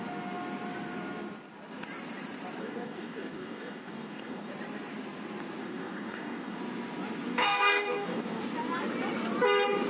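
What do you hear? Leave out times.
Railway track-recording car (KUJR) running its engine as it moves slowly past.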